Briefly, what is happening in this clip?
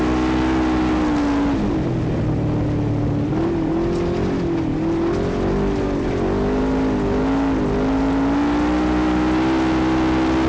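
2015 Polaris RZR XP1000's parallel-twin engine running loud and steady under way, heard from the cockpit.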